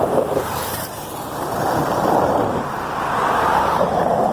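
Pickup truck driving past on a cobblestone road, its engine and tyres making a steady rumbling noise.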